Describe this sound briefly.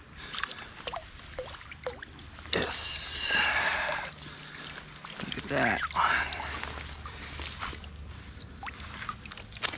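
A hooked brown trout splashing in the water while it is fought on a fly rod and drawn into a landing net, with scattered clicks and rustles from handling the rod and line.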